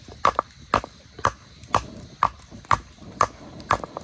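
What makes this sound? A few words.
chopping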